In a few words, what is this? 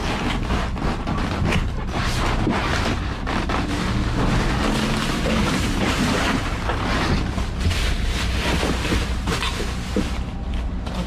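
plastic bags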